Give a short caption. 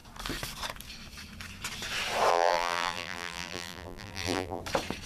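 A large paper lyric sheet being unfolded and handled: papery rustling and sliding in two longer stretches, with two sharp snaps and scattered small ticks.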